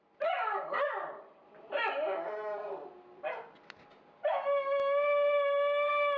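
Howling: a few short wavering howls, then one long steady howl held for about two seconds near the end.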